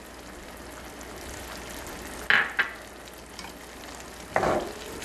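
Pan of sliced peppers, onion and carrot in vinegar and water sizzling over the heat, a soft steady hiss. A couple of short clatters come about two and a half seconds in and again near the end, the last a low thump.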